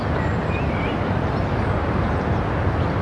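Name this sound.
outdoor ambience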